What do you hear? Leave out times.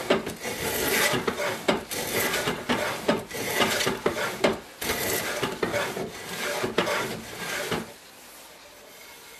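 Antique wooden plough plane cutting a groove along the edge of a board.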